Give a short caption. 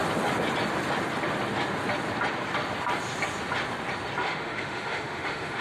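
Steam-hauled passenger train passing close by: a rumble builds and holds.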